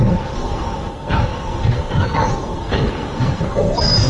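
Typing on a computer keyboard: irregular, light key clicks over a faint room background.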